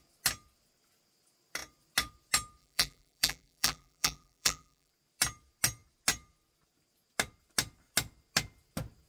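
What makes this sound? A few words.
hammer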